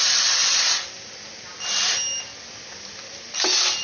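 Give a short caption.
Nankai 12V cordless drill motor run in short trigger pulls while a bit is fitted in its keyless chuck.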